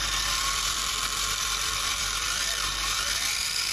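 Small electric motor of a scale-model tractor running its open spur-gear reduction and differential, a steady whir whose pitch slides up and down a few times.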